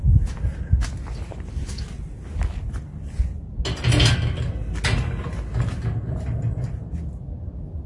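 Handling noise from a handheld phone being carried on foot: scattered clicks, knocks and scuffs, with a brief louder rustle about three and a half seconds in as the phone dips into foliage.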